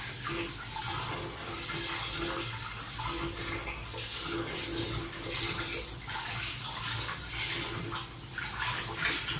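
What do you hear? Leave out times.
A few sharp knocks of a knife chopping fish on a plastic cutting board.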